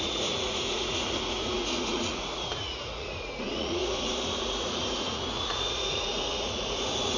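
A 15-amp DeWalt corded circular saw cutting through plywood: a steady, high motor whine. The whine falls in pitch between about two and three and a half seconds in as the blade slows in the cut, then jumps back up.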